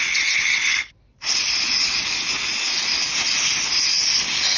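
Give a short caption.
Aerosol carburetor cleaner sprayed through a red extension straw into the jets and little passageways of a lawnmower carburetor, hissing in several bursts.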